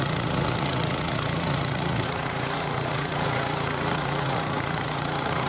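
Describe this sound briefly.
PowerSmart DB7128PA two-stage snowblower's 252cc four-stroke engine running steadily under load while clearing heavy, wet snow, with the rush of the auger and impeller throwing snow.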